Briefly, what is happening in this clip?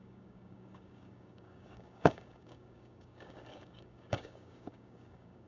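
Cardboard LEGO set box being handled, turned over and set down on a tabletop: a few sharp knocks.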